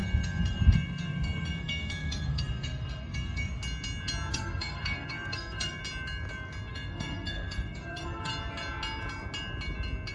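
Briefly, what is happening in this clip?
Diesel freight locomotive's horn sounding in the distance as the train approaches.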